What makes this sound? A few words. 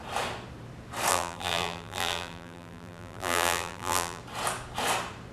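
robot motor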